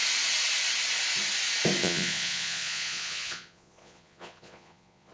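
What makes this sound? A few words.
hiss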